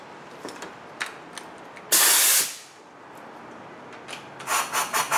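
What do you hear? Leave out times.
Pneumatic impact wrench (air gun) running a nut on.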